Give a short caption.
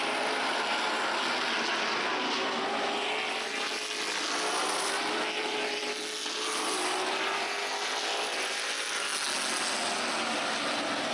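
Stock car engines running hard around an oval track: a loud, continuous drone whose pitch wavers up and down as the cars lap.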